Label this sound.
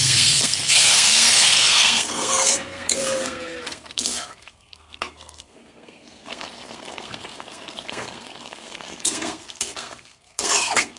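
frying food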